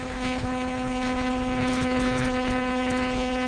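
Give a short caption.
Aircraft engine running steadily at one unchanging pitch, heard close up on board, with a rushing hiss of airflow over the microphone that swells and fades.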